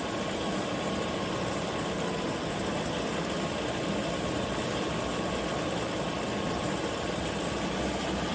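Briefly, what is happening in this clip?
Land Rover engine running as the vehicle drives slowly along a dirt track, under a steady rushing noise.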